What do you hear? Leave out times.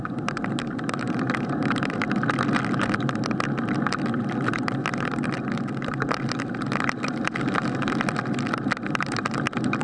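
Rain pattering on an SJCAM SJ5000 Plus action camera's waterproof housing, a dense, muffled run of tiny taps over a steady rush of rain.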